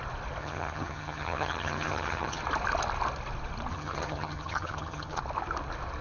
Minnehaha Avenue, Takapuna, Auckland, New Zealand - Waves and lava log hollows
Waves hitting the hollows in lava, where tree logs once were
26 August 2020